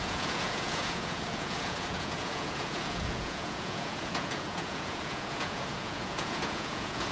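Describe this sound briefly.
Rain falling steadily: an even hiss with a few sharper ticks of single drops.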